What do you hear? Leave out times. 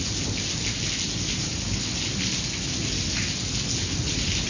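Thunderstorm: steady rain falling.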